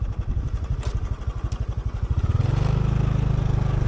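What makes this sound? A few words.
vehicle engine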